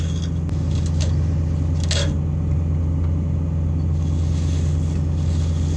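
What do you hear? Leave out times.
Tractor engine idling steadily, with scattered short scrapes and rustles as tangled green plastic baler wrap is pulled out by hand from under a round baler jammed after a failed tie.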